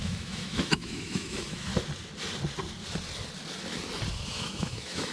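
Thin plastic bags crinkling and rustling as they are handled, with scattered small knocks.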